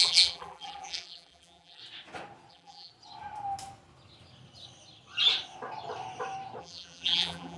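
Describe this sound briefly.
A flock of lovebirds chirping and calling over one another in short sharp clusters, with bursts of wing flapping as birds move around the aviary.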